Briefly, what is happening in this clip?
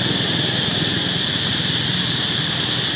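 Outdoor ambience of a steady, high-pitched insect drone.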